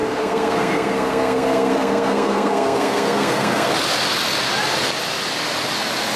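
City street traffic: a vehicle engine running with a steady hum for the first few seconds, then a steady wash of traffic noise that changes abruptly a few times.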